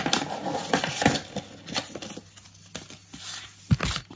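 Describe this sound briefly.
Rustling and crinkling of paper being handled, a folded safety leaflet and packaging from a new mouse's box, with scattered sharp taps and clicks.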